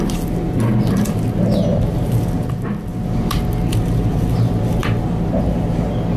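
A silicone spatula stirs wet, shaggy bread dough in a glass bowl, making a squishing, scraping sound. Two sharp clicks about a second and a half apart come through the stirring.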